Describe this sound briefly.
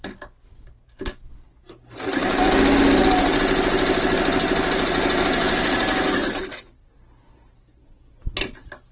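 White 173 sewing machine stitching curves through a fabric sample in four short runs, stopping in between while the fabric is turned, with a few sharp clicks in the pauses.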